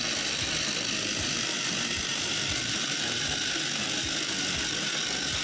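Electric mini chopper switched on and running steadily, its blade whirring through a thick paste of basil, garlic, olive oil and pistachios being blended into pesto.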